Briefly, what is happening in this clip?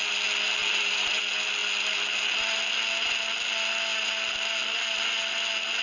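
Preethi mixer grinder running steadily, grinding coconut, green chillies and garlic with a little water into a thick chutney.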